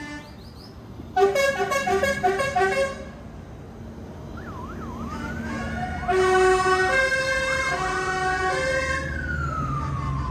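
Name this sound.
siren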